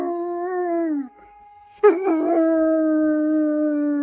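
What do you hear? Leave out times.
Black long-coated German Shepherd-type dog (a wolfdog) howling, set off by sirens.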